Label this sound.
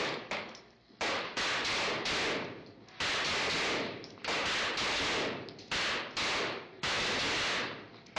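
pistol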